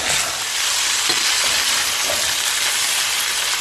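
Ground beef, toasted vermicelli, tomatoes and potatoes sizzling in a pot on the stove with a steady hiss, while a wooden spoon stirs through them, scraping a few times in the first second or so.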